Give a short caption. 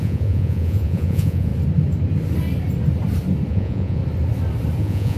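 Steady low rumble of a moving passenger train heard from inside the carriage: wheels running on the track.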